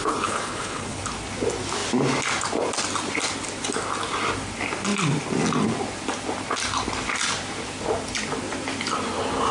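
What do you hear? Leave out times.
A person biting and chewing pizza, with irregular sharp clicking mouth sounds.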